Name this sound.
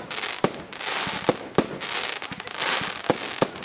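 fireworks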